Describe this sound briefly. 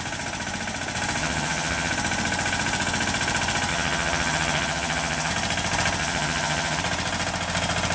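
Mini tractor engine running steadily with a fast, even chugging as the tractor moves slowly along, driving its mounted spray pump.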